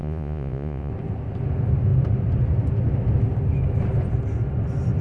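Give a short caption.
Inside a semi-trailer truck's cab on the move: steady engine drone and road rumble.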